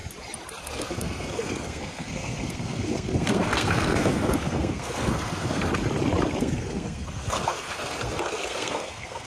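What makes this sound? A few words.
wind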